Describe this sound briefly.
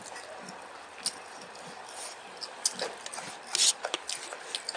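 Eating by hand, close to the microphone: fingers squishing and mixing rice and paneer curry on a plate, and wet chewing and mouth smacks, heard as many short irregular clicks.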